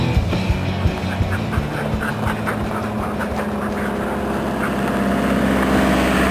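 Sled dogs running past on gravel, their quick panting coming in short, rapid beats, then a car's engine and tyres on gravel growing louder as the car they are pulling passes close by near the end.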